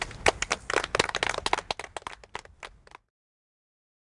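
A small group clapping, irregular and dense at first, then thinning out, cut off suddenly a little over three seconds in.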